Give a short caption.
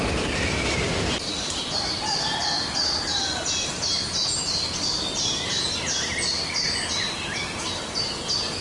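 Woodland ambience: dense, rhythmic high-pitched chirping repeating in long series.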